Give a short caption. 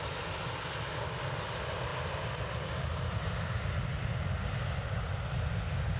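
Airliner engines passing close: a loud, continuous roar with whining tones that slowly fall in pitch.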